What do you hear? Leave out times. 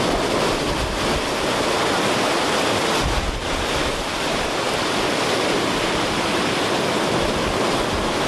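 Rough ocean surf breaking and washing over shoreline rocks in a steady rush of white water.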